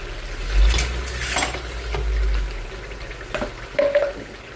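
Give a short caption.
Spinach purée being scraped and tapped out of a blender jug into a pressure-cooker pot of bubbling meat gravy: scattered sharp clicks and knocks of the jug and utensils against the pot over a steady sizzle.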